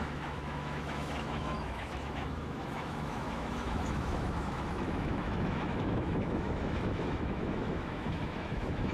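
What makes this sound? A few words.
bulldozer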